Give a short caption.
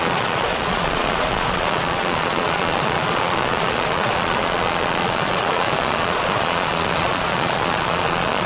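Heavy downpour pouring onto a flooded courtyard and parked cars: a steady, even hiss of rain that holds the same level throughout.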